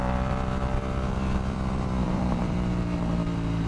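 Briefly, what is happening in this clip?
Yamaha XSR700's 689 cc parallel-twin engine being ridden, its note rising with the revs and falling back several times over, with a few sudden drops in pitch.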